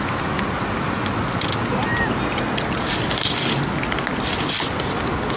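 Cats crunching dry kibble: several short bursts of crisp crunching and clicks in the middle, over a faint steady background.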